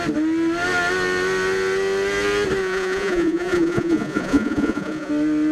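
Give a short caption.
Kawasaki ZX10-R 1000cc inline-four superbike engine in a Fiat Cinquecento Proto P2 race car, heard from inside the cockpit at race pace.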